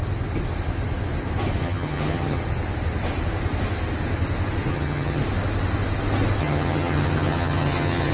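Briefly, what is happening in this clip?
Mohanagar Express passenger coaches rolling slowly past along a station platform as the train departs, with a steady low rumble and irregular sharp clicks of wheels over rail joints.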